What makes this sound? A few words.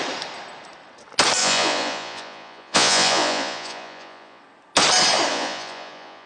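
pistol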